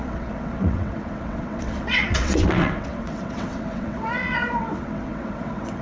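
A cat meowing three times in short calls while trying to open a closed door, with a sharp thump against the door about two and a half seconds in as it jumps up at the handle.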